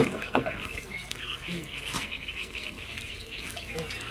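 Small birds chirping and twittering on and off throughout, over a faint open-air background. A brief loud burst of noise sits at the very start.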